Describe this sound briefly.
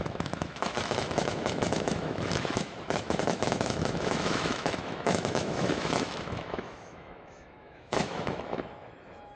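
Aerial fireworks launching and bursting.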